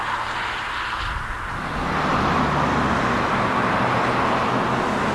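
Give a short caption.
Road traffic.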